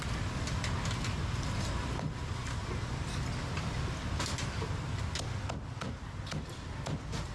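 Cleaver chopping a roasted bird on a thick wooden chopping block, a string of irregular sharp knocks, several close together in the second half. A steady low rumble of background traffic runs under it.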